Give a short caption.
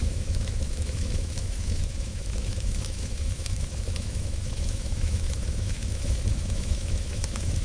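Wood fire burning in a fireplace: a steady low rumble of flame with a constant hiss and frequent small crackles and pops from the burning logs.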